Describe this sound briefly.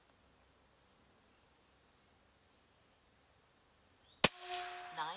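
Insects chirring steadily.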